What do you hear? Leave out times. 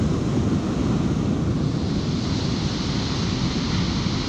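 Ocean surf breaking on a sandy beach: a continuous wash that swells and eases with each wave.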